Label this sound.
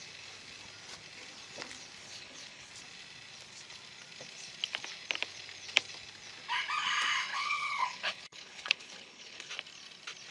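rooster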